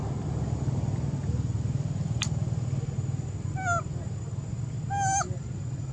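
One sharp click, then two short high-pitched calls from a young macaque: the first brief, the second longer, held and then dropping in pitch.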